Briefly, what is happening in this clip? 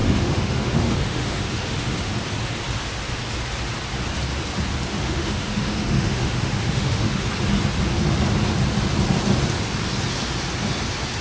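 Rolling thunder rumbling in long low waves over steady rain.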